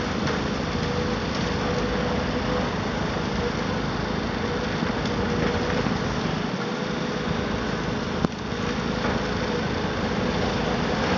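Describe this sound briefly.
Cat 374F UHD high-reach demolition excavator working with its crusher: a steady engine and hydraulic drone with a held whine, over scattered cracks and clatter of concrete being crushed and falling.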